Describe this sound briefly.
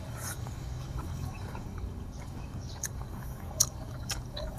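People chewing food with their mouths closed, with scattered small wet clicks and smacks over a steady low hum.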